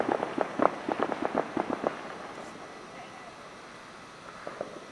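Fireworks crackling: a rapid, irregular run of sharp pops and cracks that fades out about two seconds in, followed by a few faint pops near the end.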